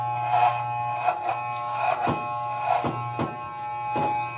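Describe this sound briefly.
Electric hair clippers switched on and buzzing steadily while shaving a head. Frequent short rough crackles come through as the blades cut through thick hair at the nape.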